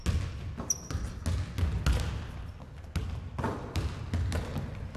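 Several basketballs bouncing on a hardwood gym floor: irregular thuds from more than one ball, about two or three a second, with a couple of short high squeaks near the start.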